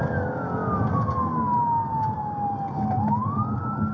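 Police siren on a slow wail: its pitch falls steadily for about three seconds, then starts rising again near the end. It is heard from inside a moving patrol car, over engine and road rumble.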